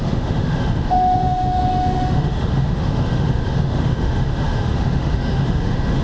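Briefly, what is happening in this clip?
Cabin noise of a TBM 850's Pratt & Whitney PT6A turboprop engine and MT propeller: a loud, steady drone with a faint high whine.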